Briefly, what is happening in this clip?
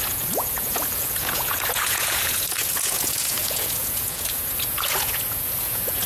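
Water splashing and sloshing in irregular bursts as a young monkey swims and dives.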